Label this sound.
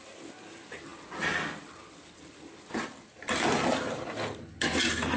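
ladle and pot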